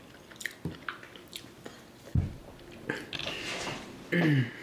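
A person chewing and swallowing a last mouthful of fried rice, with wet mouth clicks and smacks. There is a dull thump about halfway through and a short, low vocal grunt near the end.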